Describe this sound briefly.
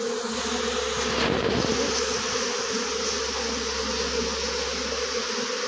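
A large mass of honey bees buzzing steadily over an opened box hive, its frames crawling with bees.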